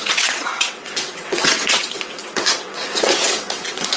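Cardboard packaging and tape being cut and torn open with a pocket knife, with plastic wrap crinkling: a run of irregular scrapes and crackles about a second apart.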